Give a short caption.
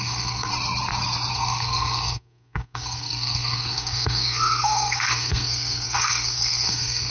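Aerosol spray-paint can spraying in two long bursts.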